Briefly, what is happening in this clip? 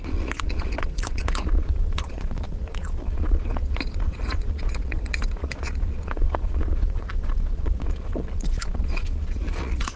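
Close-miked chewing of a mouthful of strawberry crepe cake and whipped cream: soft, wet mouth sounds and small smacks all through, a few louder ones now and then, over a steady low hum.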